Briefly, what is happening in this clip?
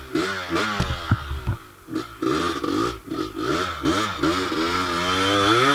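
Honda TRX250R quad's two-stroke single-cylinder engine being ridden hard, its pitch rising and falling as the throttle is worked, with quick repeated blips in places.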